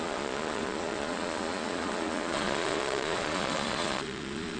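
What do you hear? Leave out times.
Heavy farm machinery running steadily: the diesel engines of a Claas Jaguar 870 forage harvester chopping grass and of Fendt tractors pulling forage wagons.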